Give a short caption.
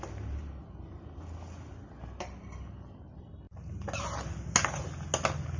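Cashews, almonds and dried red chillies frying in sesame oil in a kadai.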